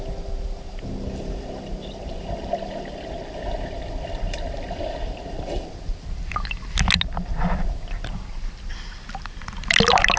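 Muffled underwater sound of sea water against the camera, then splashing and gurgling as the camera breaks the surface: a short splash about six and a half seconds in and a longer, louder one about nine and a half seconds in.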